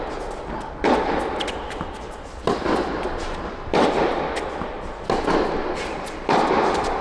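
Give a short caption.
Tennis rally: a ball struck back and forth by rackets.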